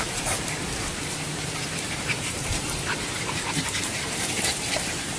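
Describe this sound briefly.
A litter of boxer puppies playing and feeding: scattered small puppy sounds and panting over many light clicks and scuffles.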